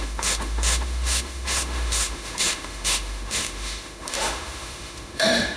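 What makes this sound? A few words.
ratchet wrench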